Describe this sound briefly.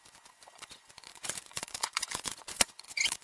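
Scattered light clicks and metallic clinks from hand work on a Toyota 1NZ-FE engine as the valve cover is set onto the cylinder head and its bolts and tool are handled.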